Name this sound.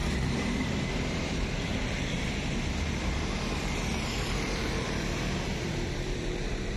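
traffic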